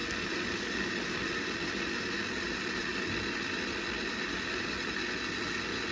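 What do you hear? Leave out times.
Electric mini food chopper running steadily under hand pressure, its blades grinding tomatoes, green chillies, garlic and onion into a thick chutney with no water added.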